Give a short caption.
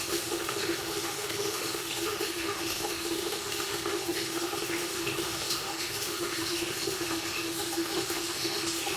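Thin stream of tap water pouring from a wall-mounted spout into a ceramic washbasin and running away through the open drain: a steady splashing hiss.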